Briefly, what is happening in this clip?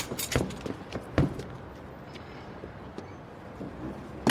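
A car drives past close by.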